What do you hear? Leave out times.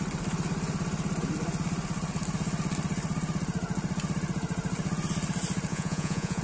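A small engine idling steadily.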